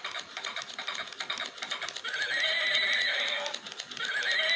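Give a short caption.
Battery-powered toy pony switched on.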